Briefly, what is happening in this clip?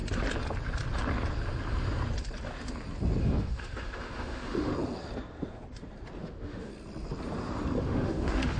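Mountain bike riding down a bike-park trail: tyres rumbling on the ground and the bike rattling, with frequent short knocks over bumps and the noise swelling and easing as the speed changes.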